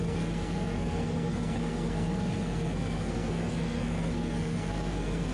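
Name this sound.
noise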